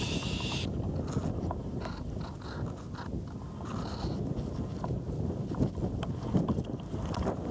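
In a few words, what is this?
eaglet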